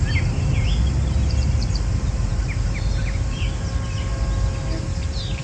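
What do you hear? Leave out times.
Outdoor ambience: small birds chirping in short scattered calls over a steady low wind rumble.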